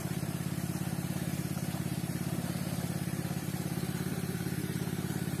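Robin small petrol engine driving the water pump, running steadily at a constant speed with an even, fast pulsing beat.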